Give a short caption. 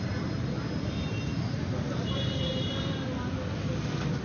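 Lentil fritters deep-frying in a large karahi of oil over a gas burner, a steady low roar throughout. A big perforated metal skimmer stirs the fritters and scrapes against the wok.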